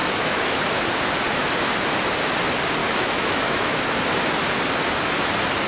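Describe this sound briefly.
Steady rush of fast-flowing river water tumbling over rocks, an even hiss that does not change.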